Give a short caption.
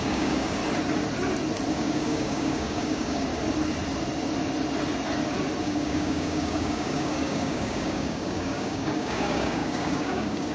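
AOKE DCZ70 flatbed CNC cutter at work cutting and V-groove cutting corrugated plastic sheet: a steady machine hum with the whir of the cutting head's drive as it travels, and now and then a brief low rumble.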